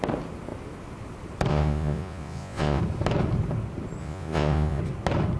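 Fireworks going off: about six sharp bangs at uneven intervals, each trailing off in a low rumble.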